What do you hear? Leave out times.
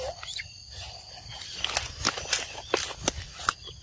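Footsteps and rustling through leafy forest undergrowth, with many sharp snaps and clicks, over a steady high insect drone.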